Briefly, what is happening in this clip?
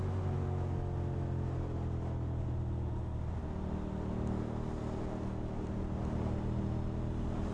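A 2006 Ducati Monster 620's air-cooled L-twin engine running steadily at cruising speed, heard from the rider's seat. Its pitch dips and rises slightly a few times as the throttle changes.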